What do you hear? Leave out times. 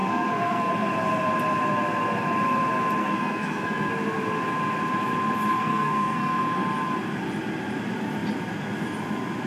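Taipei Metro train heard from inside the car as it brakes into a station: a steady running rumble with a high steady whine and lower motor tones that glide downward in pitch as the train slows.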